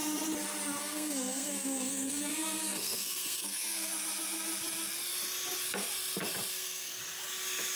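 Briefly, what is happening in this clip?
A power tool's electric motor running steadily, its pitch wavering slightly.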